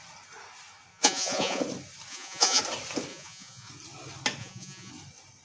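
Raw mango pieces being stirred in a steel bowl: irregular scrapes and clinks of a utensil against the steel, with a sharp tap about four and a half seconds in.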